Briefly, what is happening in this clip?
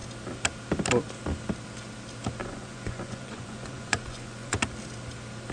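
Sparse single clicks from a computer mouse and keyboard, a dozen or so spread unevenly, over a steady low electrical hum.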